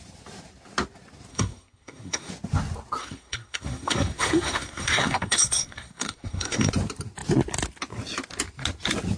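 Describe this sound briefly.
Irregular metallic clinks, knocks and rattles of hand tools and parts as a Messerschmitt microcar's transmission is being unbolted to remove the shaft.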